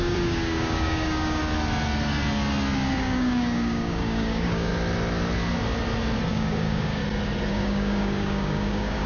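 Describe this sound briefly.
Kawasaki Ninja 400's parallel-twin engine heard onboard at racing revs, its pitch rising and falling with the track.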